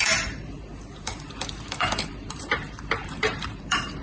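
Egg batter being mixed in a glass bowl: one sharp clink against the glass near the start, then light, irregular clicks and taps, roughly two or three a second.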